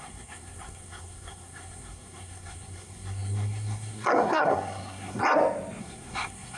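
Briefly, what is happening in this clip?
Dogo Argentino dogs panting steadily.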